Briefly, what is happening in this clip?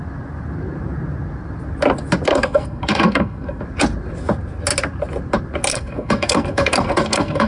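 Swivel-head ratcheting wrench clicking as it turns a 10 mm hood hinge bolt. A few scattered clicks come first.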